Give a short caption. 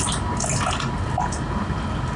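Water trickling from a wall tap into a plastic tub of water.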